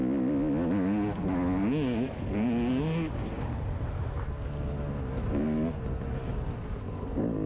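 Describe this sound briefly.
Dirt bike engine revving up and down as it is ridden along a trail.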